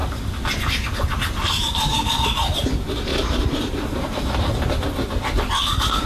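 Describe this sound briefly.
Teeth being brushed: a continuous, fast scratchy scrubbing.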